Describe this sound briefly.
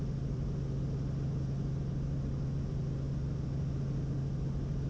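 Helicopter in flight heard from inside the cabin: a steady engine and rotor drone with a strong low hum that holds one even pitch.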